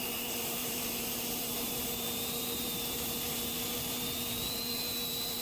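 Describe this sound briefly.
Circular saw with a DeWalt diamond blade cutting through asphalt, running continuously. Its motor whine wavers up and down in pitch as the load in the cut changes, over a steady low hum.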